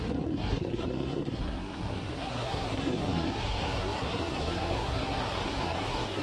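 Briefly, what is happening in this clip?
Mountain bike tyres ploughing through floodwater: a continuous rush and splash of spray from the front wheel, with wind noise on the microphone.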